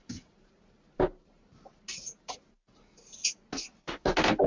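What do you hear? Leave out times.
A few short, sharp knocks and taps of steel-tip darts thudding into a bristle dartboard.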